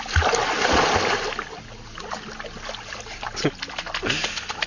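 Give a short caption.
Water splashing and sloshing as a German Shepherd swims and paddles in shallow river water.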